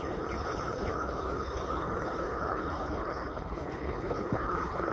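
Propane torch wand burning steadily, a continuous even rushing noise from the flame as it melts ice off a frozen car door.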